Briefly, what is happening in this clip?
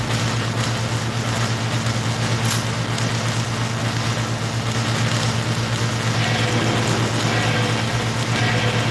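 Submerged arc welding tractor at work on a long seam.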